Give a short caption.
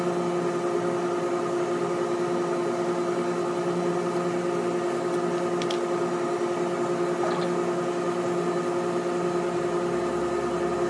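A steady hum with several fixed pitches, like an appliance or electrical hum in a small room, with a few faint clicks and taps of makeup items being handled.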